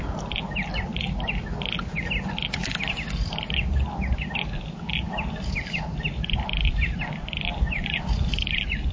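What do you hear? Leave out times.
Small birds chirping steadily, many quick short notes, over low wind rumble on the microphone.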